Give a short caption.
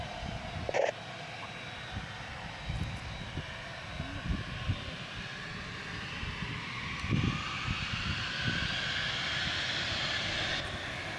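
Twin turbofan engines of a Cessna Citation CJ2 business jet.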